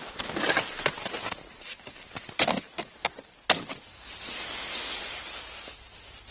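Footsteps in snow and gear being handled, with a few sharp knocks between about two and four seconds in as gear is set down on the ice; then a steady hiss.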